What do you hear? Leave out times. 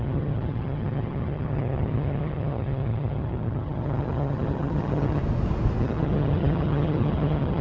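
Wind buffeting the microphone over the steady wash of ocean surf.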